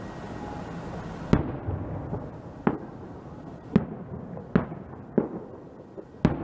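Aerial fireworks going off: about seven sharp bangs at irregular intervals, with a steady hiss underneath.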